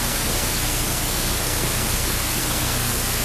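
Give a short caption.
Airbus A400M's four Europrop TP400 turboprop engines running as it taxis.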